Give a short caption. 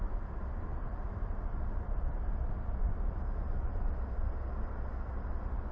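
Wind buffeting the microphone over steady airport background noise: a deep, uneven rumble with a faint, steady high whine.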